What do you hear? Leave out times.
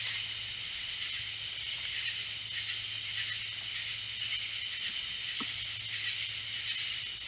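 A steady, slightly pulsing chorus of night insects in summer woods, over a steady low hum, with a few faint ticks.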